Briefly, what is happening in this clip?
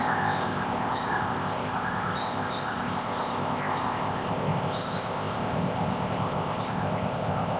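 Distant animal calls with short bird chirps, over a steady low hum.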